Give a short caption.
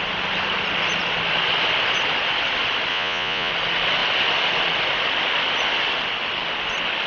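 Steady outdoor background noise, like an open-air hiss, with faint, short, high chirps scattered throughout.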